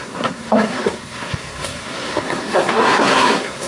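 Hands handling the plastic body of a cylinder vacuum cleaner and its mains lead: a sharp knock about three-quarters of a second in, then faint clicks and rustling.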